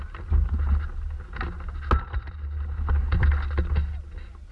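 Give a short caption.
Wind buffeting the microphone of a camera mounted on a hang glider, a heavy low rumble that swells and drops with the gusts.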